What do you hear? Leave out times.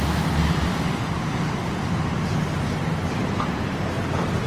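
City junction traffic ambience.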